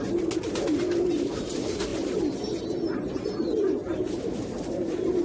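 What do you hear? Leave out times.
Domestic pigeons cooing continuously, many low coos overlapping one another without a break.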